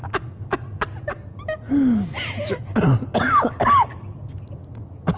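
A man coughing and clearing his throat, with short strained vocal sounds, after swallowing balsamic vinegar that has caught in his throat.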